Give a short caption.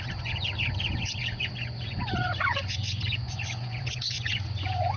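A flock of budgerigars chirping and chattering.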